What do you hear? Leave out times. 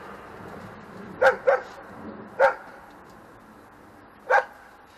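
A dog barking: about eight short single barks at irregular intervals.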